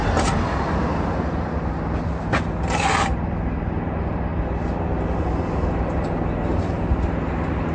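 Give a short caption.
Brick trowel working mortar on a dental course: some scraping.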